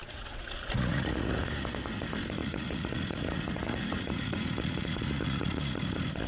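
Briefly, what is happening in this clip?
Twin Phantom 85 two-stroke engines on a motorized bicycle: a quieter stretch.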